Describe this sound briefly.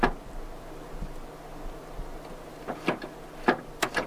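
Truck engine idling steadily while the truck creeps along at idle with a failed throttle cable.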